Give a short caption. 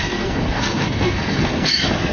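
Ferromex freight train of gondola cars rolling past close by: steel wheels rumbling on the rails and clattering over the rail joints in a constant run of clicks.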